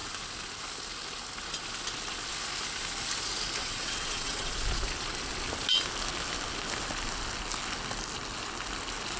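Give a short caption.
Chunks of meat sizzling as they fry in a pot over a wood fire: a steady hiss with a few sharp pops.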